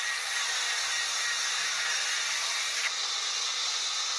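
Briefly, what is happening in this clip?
Sawmill band saw running and cutting a wooden board, a loud steady hissing whine with a few sharp clicks.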